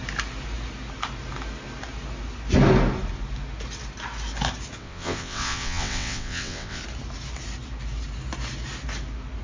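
Handling noise of a Tascam DR-05 handheld recorder and its plastic packaging tray. There are a few light clicks, then a loud knock about two and a half seconds in. After that comes a stretch of rubbing and clicking as the plastic is handled.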